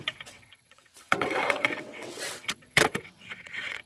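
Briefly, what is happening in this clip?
Irregular knocks, clicks and short scraping sounds of wooden cabinet drawers and drawer fronts being handled, pushed and slid, sped up to double speed.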